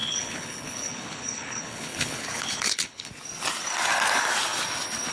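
Handling noise as a red nylon tool pouch is set down on a desk: a few sharp knocks about two and a half seconds in, then a rasping rustle of fabric and glove near the end.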